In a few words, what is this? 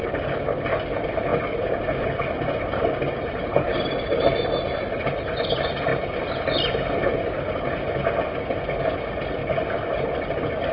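background noise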